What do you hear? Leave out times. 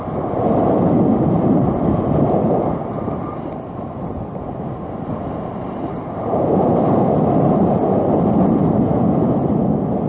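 Wind rushing over the microphone while cycling along a road, swelling and easing.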